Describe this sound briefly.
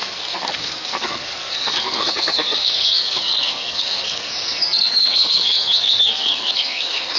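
Birds calling.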